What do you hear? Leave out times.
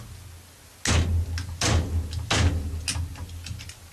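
Adjustable spanner and lathe chuck knocking and clinking as the chuck is worked loose from the lathe's spindle: a run of sharp, irregular metal knocks over a low hum.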